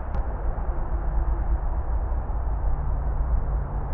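Steady rumble and hiss of distant motorway traffic carrying through woodland, with a single sharp click just after the start.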